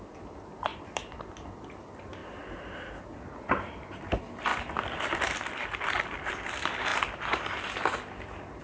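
A few light clicks and a knock, then a paper food wrapper crinkling for a few seconds as it is unfolded inside a cardboard box.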